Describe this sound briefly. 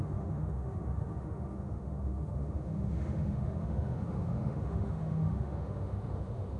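Loud, steady low rumble of room background noise picked up by the camera's microphone.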